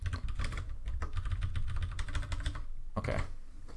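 Typing on a computer keyboard: a quick run of key clicks that goes on almost without a break, with a short lull near the end.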